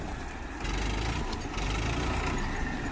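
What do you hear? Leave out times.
Farmtrac Champion tractor's diesel engine running under heavy load as the tractor and its loaded trailer crawl over a large rock.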